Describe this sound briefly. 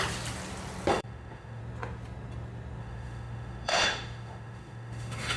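Metal spoon scraping and knocking in a frying pan of cooked ground beef.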